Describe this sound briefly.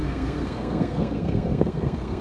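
Motorcycle engine running as a steady low drone, louder at times, with wind on the microphone.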